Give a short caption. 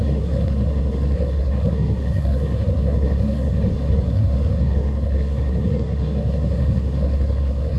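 Steady low drone of a fishing boat's engine running, with a constant hum and no change in pitch.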